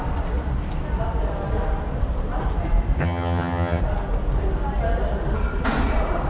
cologne, street café, traffic
café am roemerpark, sitting outside. traffic, laughter, café atmosphere inside/outside. recorded june 4, 2008. - project: "hasenbrot - a private sound diary"
Cologne, Germany